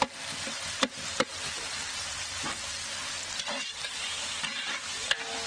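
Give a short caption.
Chopped onions, tomatoes and coriander sizzling in groundnut oil in a large metal pot, the frying base for a fish curry. A metal spatula stirs them, scraping and clicking against the pot many times.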